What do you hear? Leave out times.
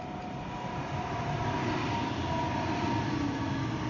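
Two coupled class 403 ICE 3 high-speed trainsets passing.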